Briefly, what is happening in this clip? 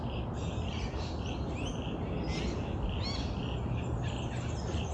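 Birds chirping and calling in bushland.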